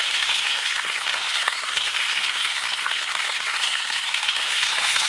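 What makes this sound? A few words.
frying food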